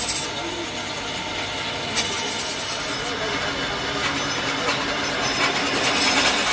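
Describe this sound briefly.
Stick (arc) welding a machined spindle onto a steel trailer axle tube.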